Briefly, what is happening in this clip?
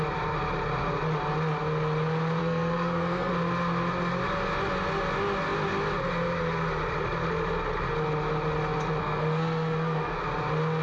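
IMCA Sport Mod race car engine running hard at a steady, high pitch that wavers slightly up and down.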